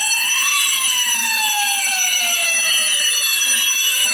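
Explosion-proof fire alarm sounder wailing in alarm, its pitch climbing for about a second, then falling slowly for about three seconds before climbing again, over a steady high-pitched tone. The alarm follows a flame detector set off by a test flame.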